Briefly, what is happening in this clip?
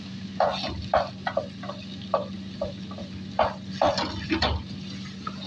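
Wooden spoon stirring and scraping cooked radish in a nonstick pot.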